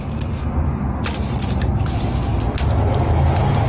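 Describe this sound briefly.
Light metallic clicks and ticks of a valve-adjusting tool and feeler gauge working a rocker-arm adjusting screw and locknut on a Honda 3.2L V6.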